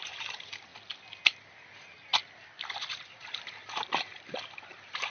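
Water sloshing and splashing in a shallow irrigation channel as a spade cuts and scoops wet mud in irregular strokes, with two sharp clicks in the middle.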